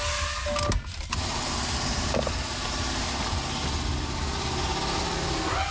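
A click, then an electric motor in the car whirring steadily for about five seconds. Its pitch drops as it winds down near the end.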